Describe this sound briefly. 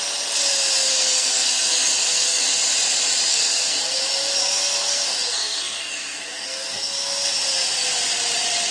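Festool Domino joiner running and plunge-cutting mortises in hardwood rails. Its high motor whine sags each time the cutter bites into the wood and picks back up between cuts.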